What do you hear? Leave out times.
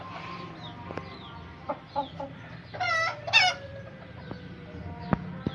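A small flock of chickens, bantam and Aseel roosters with hens, clucking, with scattered sharp clicks and thin high falling chirps.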